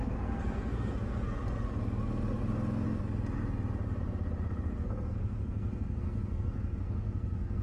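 ATV engine slowing down as the quad pulls over, then idling steadily once it has stopped.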